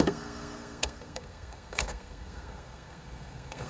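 A few scattered clicks and taps of plastic trim being handled as the rearview mirror cover is worked loose by hand, the loudest click about two seconds in.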